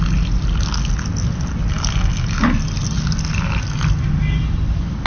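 Water poured from a plastic jug splashing and trickling into the soil of a potted snake plant, with a short sharp knock near the end.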